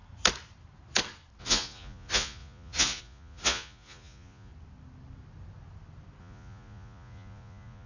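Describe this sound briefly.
An SMC table fan's motor housing being smashed against a brick.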